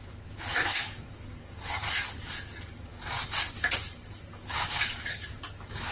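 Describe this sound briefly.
Kitchen knife slicing lettuce into thin shreds on a plate: short crisp crunching strokes.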